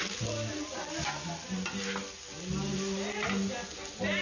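Diced chicken sizzling on a flat steel griddle as a spatula stirs and turns it, with a few sharp scrapes of the spatula against the metal.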